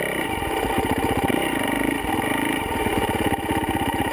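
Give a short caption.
Yamaha YZ450F's single-cylinder four-stroke engine running close to the microphone.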